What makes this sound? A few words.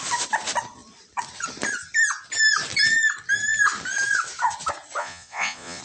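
puppy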